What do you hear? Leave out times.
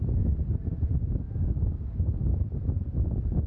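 Chickens in wire show cages, with a rooster crowing.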